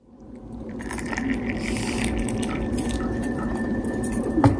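Tea poured from a metal kettle into a small glass, a steady trickling splash, with two sharp knocks near the end.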